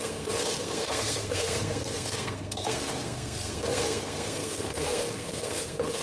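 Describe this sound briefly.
A slotted steel ladle scrapes and clinks against a stainless steel plate while dry, crisp fried poha chivda is tossed and mixed, the flakes rustling.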